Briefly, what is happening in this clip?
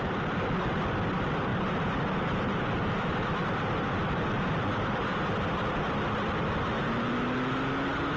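Suzuki GSX-R1000 K7's inline-four engine running at road speed under a loud, steady rush of wind noise on the microphone.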